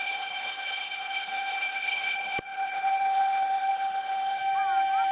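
Steam locomotive whistle blowing one long steady note over the hiss of steam. It breaks off for an instant about halfway through, then sounds on at the same pitch.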